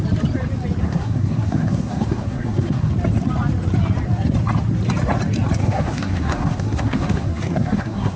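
Hoofbeats of a ridden grey horse on the sand footing of a dressage arena: a continuing run of short hoof strikes as the horse comes toward and past the microphone.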